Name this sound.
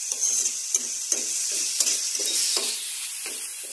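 frying pan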